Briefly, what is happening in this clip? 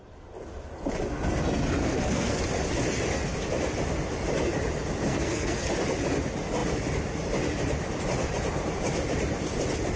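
Indian Railways express train passing at speed.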